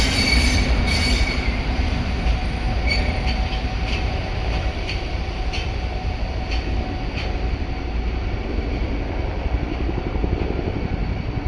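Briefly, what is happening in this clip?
EF510 electric locomotive running light on its own, loud as it passes close, with a rumble of wheels on rails and a high, steady whine.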